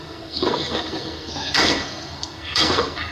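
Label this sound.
spoon and pan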